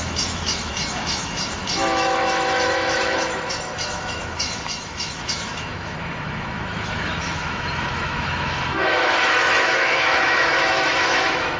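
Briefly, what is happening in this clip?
CPKC locomotive's multi-tone air horn sounding long, long, short, long, the grade-crossing signal, over the rumble of the approaching train.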